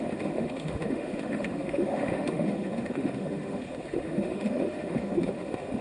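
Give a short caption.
Underwater ambience heard through a GoPro's waterproof housing.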